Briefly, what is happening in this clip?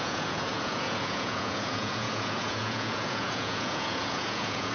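Antique tractor engines running at a tractor pull, among them a John Deere Model D's two-cylinder engine.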